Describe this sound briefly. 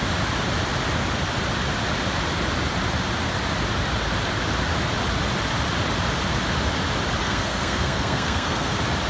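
Waterfall in heavy flood, a torrent of white water pouring over a dam and churning below it, making a steady rushing noise.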